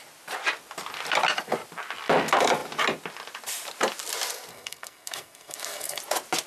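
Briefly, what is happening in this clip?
Cardboard box being opened and handled, with irregular tearing, rubbing and scraping of cardboard and occasional short knocks.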